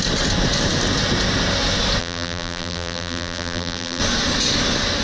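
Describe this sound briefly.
Caterpillar 320D hydraulic excavator working under load: a steady diesel engine and hydraulic drone.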